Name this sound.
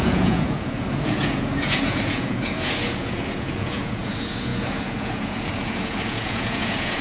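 garbage truck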